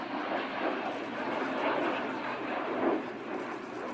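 Jet noise from two Fouga CM.170 Magister trainers, each powered by twin Turbomeca Marboré turbojets, flying a formation display: a steady rushing sound without distinct tones that swells slightly a few times.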